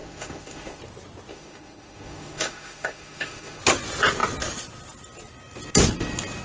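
Clicks and knocks as a motorhome's entry door is opened and stepped into, then the door shutting with a thump about five and a half seconds in. A faint steady whine follows, the power awning's motor starting to extend it.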